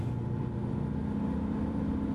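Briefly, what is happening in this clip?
Semi truck's Caterpillar 3408 V8 diesel engine running steadily on the road.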